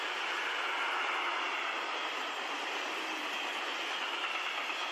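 Empty railway tank wagons of a freight train rolling past on the track: a loud, steady rush of wheel and rail noise as the last wagons go by.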